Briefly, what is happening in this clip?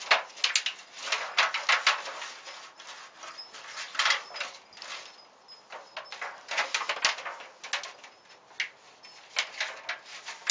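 Thin aluminium foil oven liner crinkling and crackling in irregular clusters as its scored edge is folded up by hand into a wire channel.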